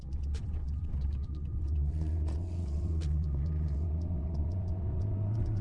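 Car engine and road noise heard from inside the cabin as the car pulls onto the street and accelerates, the engine note rising over the second half. Frequent small clicks and rattles.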